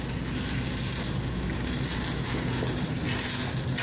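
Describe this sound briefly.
Wire shopping cart rolling across a hard store floor: a steady low rumble from the wheels.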